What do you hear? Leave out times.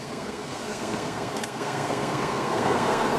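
Manx Electric Railway tramcar and trailer passing close on the track.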